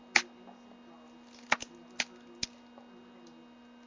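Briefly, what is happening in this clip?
Homemade toy rifle being handled, its stand moved.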